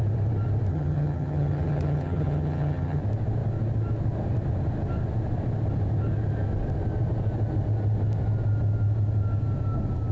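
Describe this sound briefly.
Zurich VBZ tram running, heard from inside behind the driver's cab: a steady low hum with an electric motor whine that rises in pitch as the tram picks up speed.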